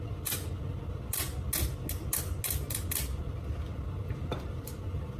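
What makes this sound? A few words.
electric arc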